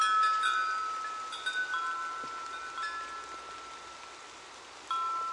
Aglona, Latvia, chimes on Christs Mount
The chimes on The King's Hill of Christ, near Aglona, Latvia
Latgale, Latvija, 30 July 2020